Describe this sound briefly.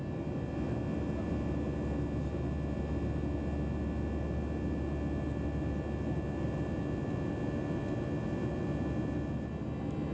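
Boeing 737-800 cabin noise during the climb: the CFM56-7B turbofans' steady drone with a whine of several steady fan tones, heard from a window seat beside the engine.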